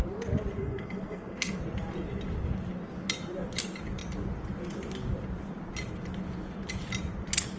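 Lever chain hoist (come-along) being ratcheted to take up tension on an overhead trolley wire: scattered, irregular clicks of the pawl and chain over a steady low hum.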